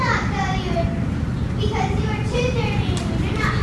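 Children's voices talking, high-pitched and indistinct, over a steady low room rumble.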